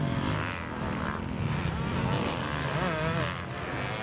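Motocross dirt bike engines running on the track, revving up and down, the pitch rising and falling as the riders go over the jumps and round the turns.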